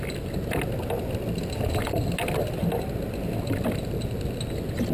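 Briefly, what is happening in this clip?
Steady low rumble aboard a fishing boat at sea, with scattered clicks and knocks.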